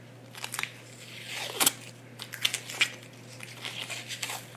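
Blue painter's tape being peeled off a freshly spray-painted fishing rod near the cork grip and balled up in the hand: a run of irregular small crackles and rustles, the sharpest about two seconds in.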